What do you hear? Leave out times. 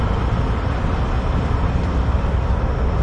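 Steady low rumble of distant vehicles, with a faint even hum on top and no distinct nearby events.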